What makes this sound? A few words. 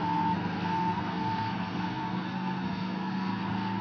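siren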